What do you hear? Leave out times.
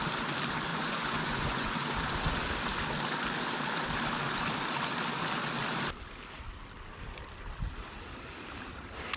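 Small creek waterfall pouring over a bank ledge into a pool.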